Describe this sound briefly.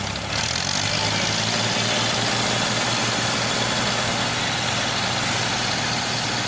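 Diesel engines of a Massey Ferguson 240 and a Ghazi tractor running steadily with a low, even hum.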